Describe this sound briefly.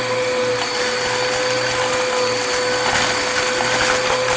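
Upright vacuum cleaner running with a steady motor whine.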